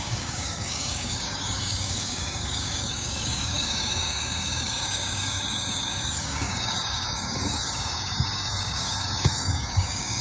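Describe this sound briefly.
Small oxy-fuel jeweller's torch lit and burning with a steady hiss while heating a silver buckle to flow solder onto its fittings.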